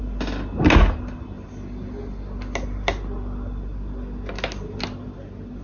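Beko dishwasher door shut with a thud about a second in, then several short clicks as buttons on its control panel are pressed to select the programme.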